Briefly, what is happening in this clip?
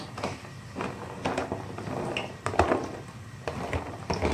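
Irregular clinks and knocks of a utensil and dish against a pot of boiling broth as vegetables are tipped in and stirred, about nine short hits in all.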